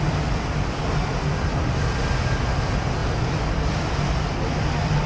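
Steady rushing ambience of a large indoor shopping-mall atrium, with a low steady hum underneath.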